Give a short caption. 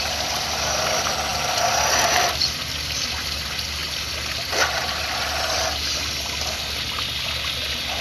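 Water trickling steadily from a small garden waterfall.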